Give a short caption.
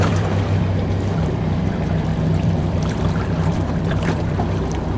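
Harbour tour boat's engine running with a steady low hum, with water washing and splashing along the hull and a few brief louder swells of splash.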